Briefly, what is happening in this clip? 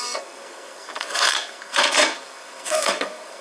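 Sony EV-C8u Video8 cassette recorder's tape mechanism ejecting.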